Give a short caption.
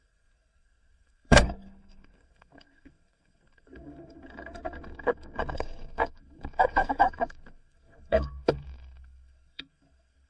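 A speargun fires underwater with one sharp, loud crack.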